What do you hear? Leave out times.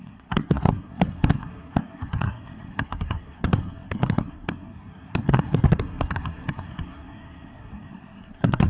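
Aerial firework shells bursting in a display.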